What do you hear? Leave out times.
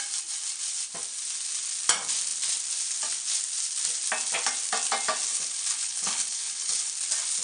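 Egg fried rice sizzling in a nonstick frying pan while a spatula stirs and turns it, scraping and tapping against the pan.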